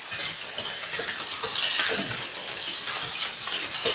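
Chicken pieces frying in oil in a non-stick pan, being browned on the outside: a faint sizzle with a wooden spatula scraping and turning them, starting about a third of a second in.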